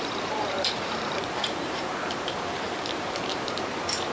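Light, irregular plastic clicking and clacking from the hanging toys and plastic chain links of a baby play gym as a baby bats at them, the two sharpest clicks near the start and about a second in.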